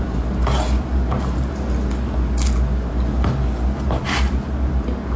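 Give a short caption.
Metal spoon scooping into a dense cake and scraping a cardboard cake board, with close-up biting and chewing sounds: a scattered string of short clicks and soft squishy scrapes over a steady low hum.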